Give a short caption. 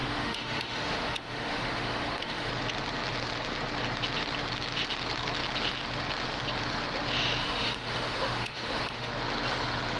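Fire trucks' engines running steadily, a constant drone with a low hum, with a sharp knock or clank now and then.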